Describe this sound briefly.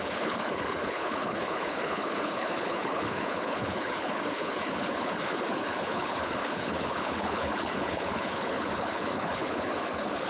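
Muddy water gushing from a pipe into an earthen irrigation ditch and rushing along it.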